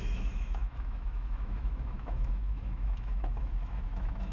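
Vehicle engine and road rumble heard from inside the cab: a steady low rumble with a few light knocks and rattles scattered through it.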